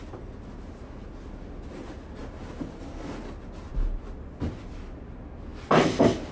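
Dresser parts being handled during assembly: light rustling and a few soft knocks, then two sharp knocks close together about five and a half seconds in, the loudest sounds, each trailing a short ring.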